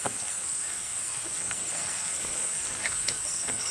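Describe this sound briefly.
Steady high-pitched insect chorus, with scattered sharp clicks now and then.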